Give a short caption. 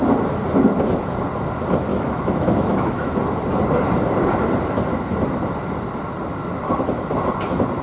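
Running noise inside the passenger car of a JR 211 series 3000-subseries electric multiple unit under way: a steady rumble of the wheels on the rails.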